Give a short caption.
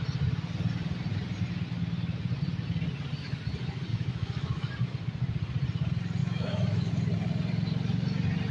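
Small motorcycle engine running steadily underway.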